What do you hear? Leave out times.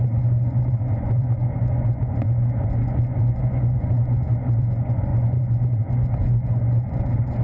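Loud, steady low rumble of wind buffeting and road vibration picked up by a GoPro Hero 2 mounted on a bicycle's handlebars while riding along a paved path.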